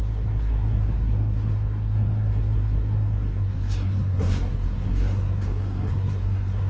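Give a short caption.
Detroit Diesel 12V71 twin-turbo V12 two-stroke diesel generator engine running loudly.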